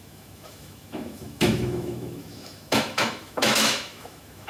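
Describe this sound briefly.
A spoon scraping and knocking against a glass mixing bowl as thick brownie batter is stirred: irregular strokes with short gaps between them.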